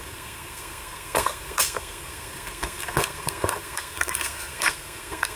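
Irregular sharp knocks and clicks, starting about a second in, the loudest about two and a half seconds in, with a quick run of smaller ones after it: handling and movement noise in a small room.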